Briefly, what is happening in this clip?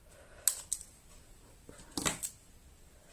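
Scissors snipping a thin strip cut from the edge of a sheet of foam adhesive dimensionals.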